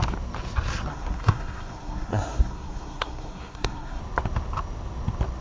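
Scattered small clicks and taps of hands handling a plastic RC radio transmitter as its rechargeable battery plug is pushed into its slot.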